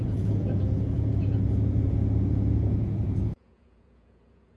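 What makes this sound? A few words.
rumble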